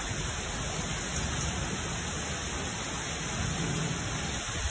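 Heavy rain pouring down onto a concrete patio and yard in a steady, even hiss. A short low thump comes near the end.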